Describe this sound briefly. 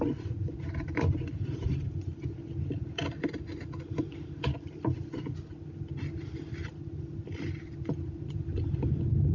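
Carving knife whittling white pine in short, irregular cuts, each a faint scrape or click as the blade slices off a chip, over a steady low hum.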